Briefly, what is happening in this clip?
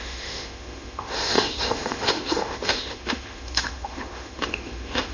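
Close-miked eating of pickled salted crab.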